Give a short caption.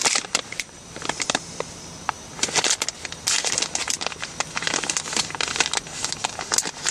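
Plastic and foil packaging of a self-heating ration pack crinkling and crackling as it is handled and opened, in irregular bursts.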